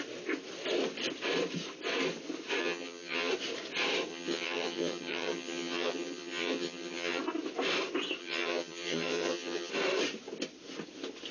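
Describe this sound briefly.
Cheetah mother licking and grooming her one-week-old cubs.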